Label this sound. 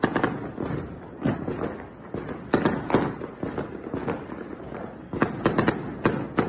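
fireworks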